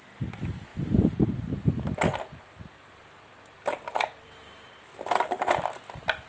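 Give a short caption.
Chopped shallots, garlic cloves and ginger pieces tipped off a plastic cutting board into a food chopper's plastic bowl, knocking and rattling against the plastic and the steel blade in four irregular bouts with short gaps, plus a few sharp clicks.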